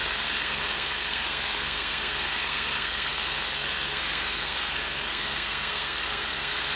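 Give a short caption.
Steady rushing hiss of water pouring through the large wooden mine-pump water wheel (konsthjul) as it turns at full speed.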